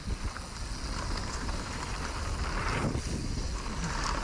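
Wind rushing over the microphone of a mountain biker riding downhill, with a steady low rumble from the bike rolling over the trail and a few faint rattles.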